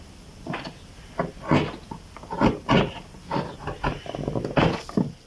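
Knife blade scraping and chipping the edges of a wooden box by hand, about ten short scraping strokes at an uneven pace, roughing up the wood on purpose to make it look worn. The sound cuts off suddenly near the end.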